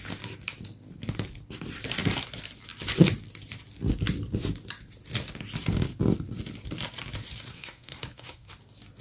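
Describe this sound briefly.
Gold foil origami paper crinkling and crackling as it is creased and folded by hand, in short irregular bursts.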